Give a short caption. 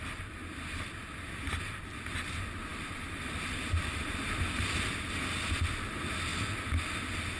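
Skis hissing through deep powder snow while wind rushes over a helmet camera's microphone, with scattered sharp knocks as the skier turns.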